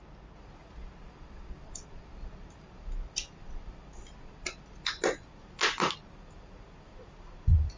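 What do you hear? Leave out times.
Light clicks and taps from handling and reassembling an iPhone XS and its small parts.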